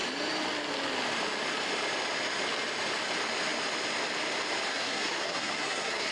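Countertop blender motor running at full speed, a loud steady whir as it blends shredded chicken with cream cheese, grated cheese and sauces into a thick dip.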